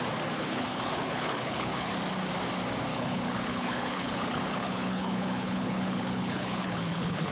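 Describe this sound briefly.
Antique John Deere two-cylinder tractor engine idling steadily.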